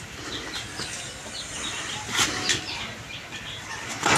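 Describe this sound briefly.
A handful of short, sharp taps, a thin stick knocking and scraping on a concrete floor while a snake is steered with it, over a quiet background.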